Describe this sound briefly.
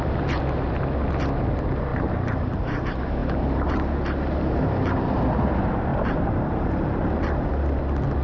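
An engine running steadily at a constant speed under a rushing noise, with scattered short clicks and knocks.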